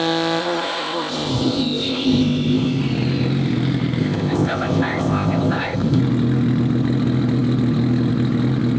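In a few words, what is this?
race car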